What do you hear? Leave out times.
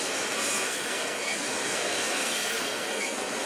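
Railroad cars of a freight train rolling by on the rails: a steady noise of wheels on track, with faint clicks at regular spacing.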